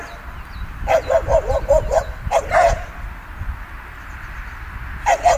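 Dog barking in quick runs of short barks: three at the start, a fast string about a second in, and another run near the end.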